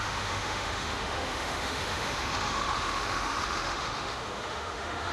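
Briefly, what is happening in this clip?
Steady outdoor street ambience: traffic rumbling, with people's voices in the background.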